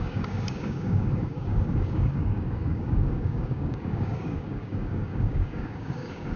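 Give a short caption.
Road and engine noise of a car driving along a town road, heard from the moving car itself as a steady low rumble.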